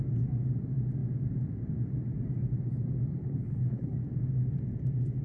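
Steady cabin drone inside an Airbus A330-900neo on approach: its Rolls-Royce Trent 7000 engines and the airflow over the fuselage making a loud, even rumble with a strong low hum.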